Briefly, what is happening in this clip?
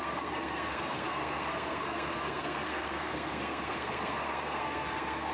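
Heavy deck machinery on a tuna fishing vessel, running loud and steady while the net full of tuna is hauled aboard. Whining tones rise over the din and fade again.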